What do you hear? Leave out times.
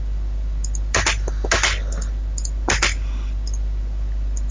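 Computer mouse button and keyboard key clicks: about six sharp clicks, several in quick pairs, over a steady low electrical hum.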